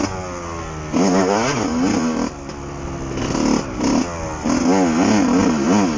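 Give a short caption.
Yamaha YZ125's 125 cc single-cylinder two-stroke engine revving up and down over and over as the throttle is worked.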